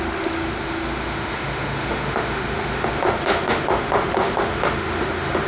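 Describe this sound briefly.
Steady hum of a running room appliance with a regular low pulse.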